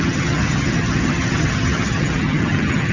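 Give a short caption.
Steady, unbroken machine noise from a fried-snack production line running: motors, conveyors and cooling fans of the processing machines together.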